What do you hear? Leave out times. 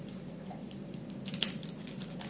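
A small clear plastic bag of model screws crinkling and rustling as fingers handle it.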